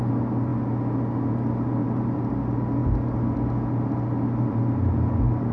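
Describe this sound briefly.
Steady low mechanical hum with a faint high tone, unchanging throughout.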